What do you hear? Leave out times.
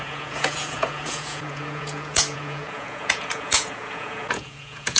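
XLR cable plugs clicking as they are pushed into a microphone and into a mixer's XLR inputs: a string of sharp clicks and snaps of the connectors and their latches, over a low steady hum.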